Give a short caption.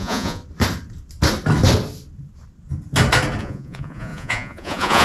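Feed poured from a bucket and a sack into a sheet-metal game feeder hopper, a rattling hiss in several pours.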